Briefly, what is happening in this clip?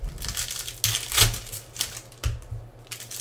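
Plastic-foil wrappers of Bowman baseball card packs crinkling and tearing as they are opened, mixed with quick clicks and snaps of cards being handled and stacked.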